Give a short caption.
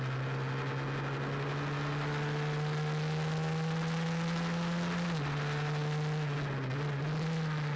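Honda NSF100 race bike's small four-stroke single-cylinder engine at racing speed, revs climbing and falling through a lap: about three sudden drops in pitch at upshifts and slower falls when slowing for corners. A rush of wind noise runs underneath.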